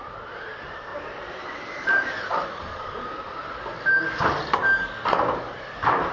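Electric GT12 (1/12-scale) RC racing cars' motors whining as they lap the carpet track, the pitch rising and falling with speed. Several sharp knocks come in from about two seconds in.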